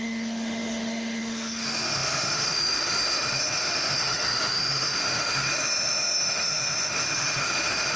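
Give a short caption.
Avid CNC router spindle running and cutting wood with a steady whine.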